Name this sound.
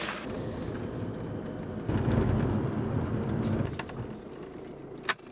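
footsteps, car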